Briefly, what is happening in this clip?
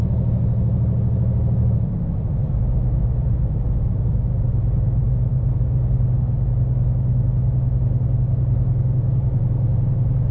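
Scania P410 truck's 13-litre straight-six diesel running steadily under way, heard from inside the cab.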